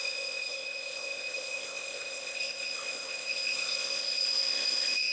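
Scroll saw running with a steady hum while its blade cuts a wooden workpiece along a traced line. The cutting grows louder from about three and a half seconds in.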